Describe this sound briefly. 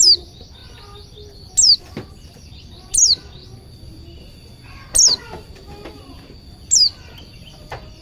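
White-eye (pleci) calling.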